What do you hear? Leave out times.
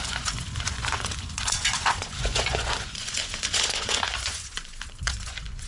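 Hands breaking apart the root ball of a Satsuki azalea: crumbly potting soil crackling and rustling, roots tearing loose, and clods falling onto a plastic saucer, in an irregular run of small cracks and clicks.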